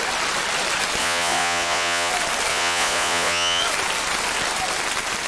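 Studio audience applauding steadily after a comedian's punchline.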